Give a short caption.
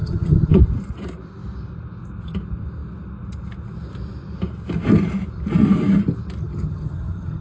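Handling noise from a toilet water supply line being worked at the tank's brass fill-valve shank.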